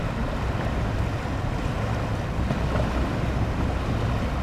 late aftrenoon sea, Novigrad - while reading, silently